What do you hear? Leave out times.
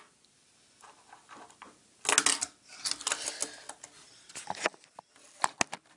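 Tech Deck fingerboard being flipped and landed on a wooden table by fingers: irregular sharp clacks as the little board pops and lands, with short scrapes in between.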